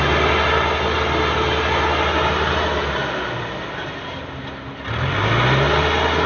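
Sonalika DI 60 RX tractor's diesel engine revving hard under load as it climbs over a dirt mound. It eases off about halfway through, then revs up again sharply about five seconds in.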